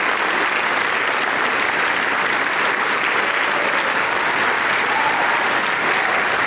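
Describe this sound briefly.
A large concert audience applauding steadily.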